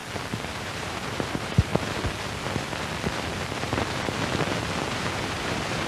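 Steady hiss of an old film soundtrack, with a few faint, scattered clicks.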